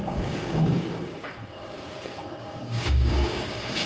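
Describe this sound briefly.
A 1977 ZREMB passenger lift working: a string of mechanical clicks and clunks over a faint steady hum.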